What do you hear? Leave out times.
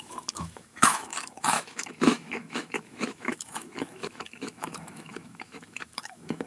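Close-miked chewing and crunching of Maltesers, the crisp malted-milk centres cracking in quick, irregular crunches.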